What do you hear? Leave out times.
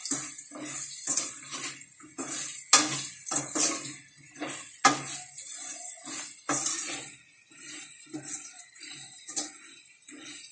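Steel spoon stirring and scraping raw mango pieces in a steel kadhai.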